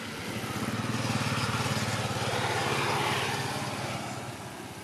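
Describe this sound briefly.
A motor vehicle passing by.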